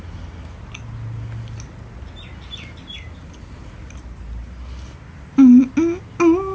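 A woman chewing, then humming three closed-mouth 'mmm' sounds of enjoyment near the end, the first the loudest. Three faint, short high chirps, like a bird, come a little before the middle.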